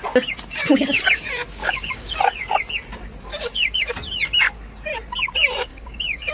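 Several chickens clucking and calling, many short calls that drop in pitch overlapping one another.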